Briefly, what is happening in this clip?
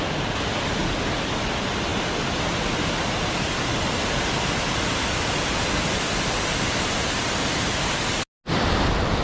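Water pouring down waterfall cascades, a steady, even rush.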